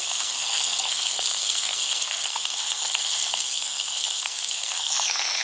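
Steady loud hiss with faint scattered crackles, its tone shifting briefly about five seconds in.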